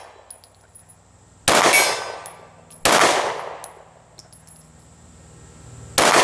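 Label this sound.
pistol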